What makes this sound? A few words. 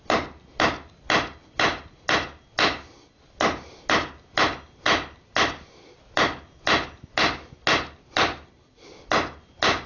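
hammer on anvil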